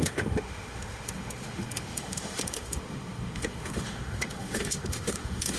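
Small clicks and light metallic rattles of a wiring plug and metal parts being handled inside a rooftop HVAC unit's electrical panel, over a low rumble, with a sharper click near the end.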